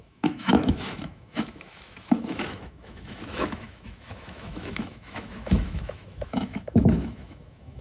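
Clothing and plastic packaging rustling as garments are handled and lifted out of a cardboard box, with a few sharp knocks against the box, the loudest about half a second in and near the end.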